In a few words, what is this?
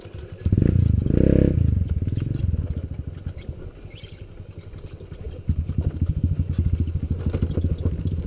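motorcycle engine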